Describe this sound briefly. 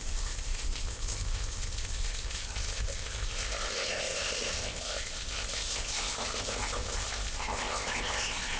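Hot spring water pouring from an outlet pipe into a small wooden pail, splashing as it fills.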